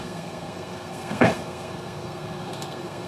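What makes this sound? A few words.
tool handling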